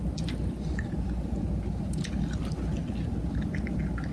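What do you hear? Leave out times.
Two people chewing small pieces of food close to the microphone.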